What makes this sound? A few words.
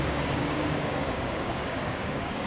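road traffic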